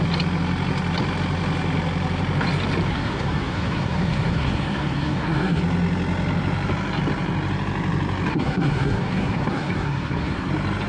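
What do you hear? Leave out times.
Kubota farm tractor's diesel engine running under load while it drags a disc plough through brush.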